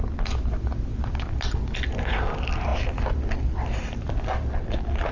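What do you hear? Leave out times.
Close-up eating sounds: biting and chewing through a crumb-coated potato mozzarella cheese ball, with many short crisp crunches throughout. A few dull thumps come in between.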